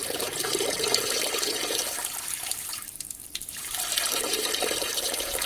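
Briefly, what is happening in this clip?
A steady stream of urine splashing into a wall urinal.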